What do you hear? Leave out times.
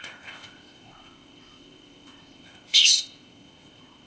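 Caged Fischer's lovebird: scattered short chirps and clicks of movement.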